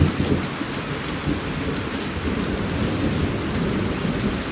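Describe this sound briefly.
Steady rain falling.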